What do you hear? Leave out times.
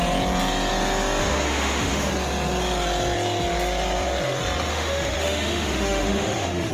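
Suzuki Jimny Katana 4x4's engine revving hard under load as it climbs a steep rocky bank.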